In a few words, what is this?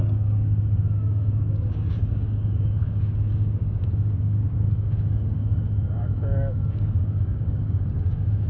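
engine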